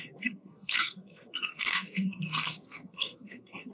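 A person chewing McDonald's french fries, with a sharp crunching bite about a second in and another near two seconds, and smaller chewing clicks in between.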